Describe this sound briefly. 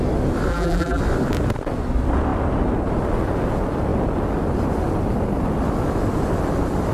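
Yamaha motorcycle running steadily in fifth gear at highway speed, with wind rushing on the microphone and tyre noise from the road.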